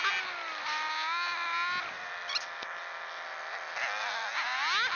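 Honda Magna's V4 engine under way, its pitch climbing as it accelerates at the start, then holding steady. About four seconds in it drops as the bike slows, then climbs steeply as it accelerates again.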